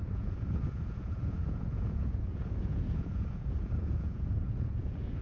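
Steady low rumble of a vehicle driving on a dirt road, mixed with wind buffeting the microphone.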